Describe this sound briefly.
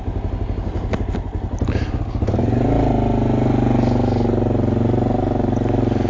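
Honda dual-sport motorcycle engine running throughout.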